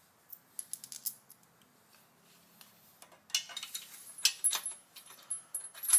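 Small metal parts clinking and clicking as screws and steel bracket pieces are handled and fitted, a few light clicks at first, then a busier run of sharper clinks from about halfway.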